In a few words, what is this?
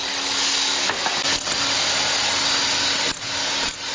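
hammer drill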